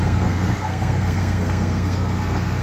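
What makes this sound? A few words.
bulldozer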